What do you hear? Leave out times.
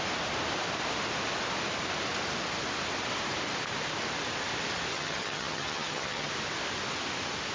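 Steady rushing water, an even hiss that holds unchanged throughout, with a few faint ticks here and there.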